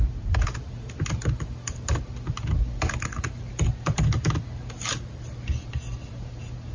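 Typing on a MacBook Pro laptop keyboard: a run of soft, irregular key clicks that stops about five seconds in.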